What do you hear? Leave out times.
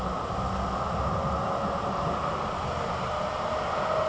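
Duewag GT8 articulated tram running, with a steady rumble of wheels on rail and a faint motor whine that rises and falls in pitch.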